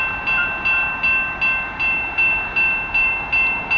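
Railroad grade-crossing bell ringing steadily, about two and a half strikes a second, each strike ringing briefly before the next. It is the warning while the crossing gates are down for an approaching train.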